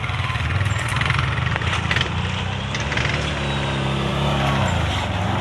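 ATV engines running as a quad bike climbs the dirt trail and passes close by. Its engine revs up, rising in pitch, then drops back about four and a half seconds in.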